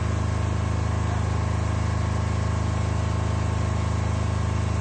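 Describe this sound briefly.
Silent-type 15 kVA diesel generator running steadily at a constant speed.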